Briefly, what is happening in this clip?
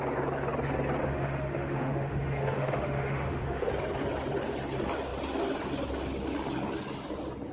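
Light single-rotor helicopter flying low overhead.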